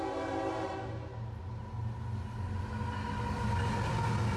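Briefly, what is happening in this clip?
Union Pacific diesel freight locomotive sounding its air horn.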